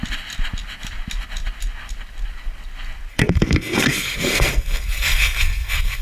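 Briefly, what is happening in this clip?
A dog moving about with a GoPro strapped to her: the camera housing rubbing and knocking against her.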